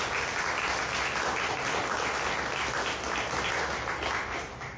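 A small audience applauding: dense, rapid hand clapping that thins out and fades near the end.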